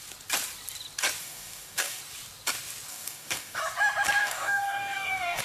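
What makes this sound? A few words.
rooster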